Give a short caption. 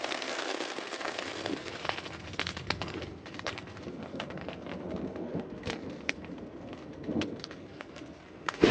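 Steady rain on a tent with scattered drop ticks.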